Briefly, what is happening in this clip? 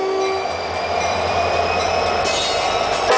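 A Union Pacific SD70ACe's Nathan Airchime K5LLA five-chime horn sounding five loud blasts.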